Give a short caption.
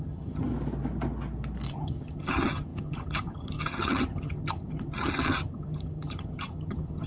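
Close-miked eating sounds: cup noodles slurped and chewed, with irregular crunchy bites.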